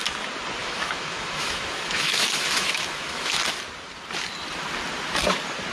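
Rustling and footsteps in dry forest leaf litter over a steady hiss: a few short crunchy rustles, the longest about two and a half seconds in, and a sharper knock near the end.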